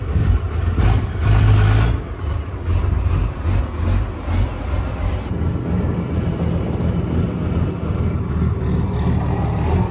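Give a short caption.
Turbocharged six-cylinder diesel engine of a Fordson Major tractor puller running as the tractor drives off and about the yard.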